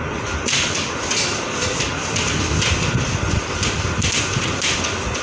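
Whiteboard duster wiping marker writing off a whiteboard: a series of short, separate rubbing strokes against the board.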